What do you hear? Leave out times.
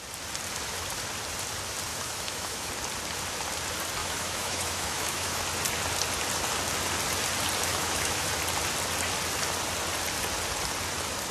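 Rain falling steadily as a recording, an even hiss dotted with small drop hits.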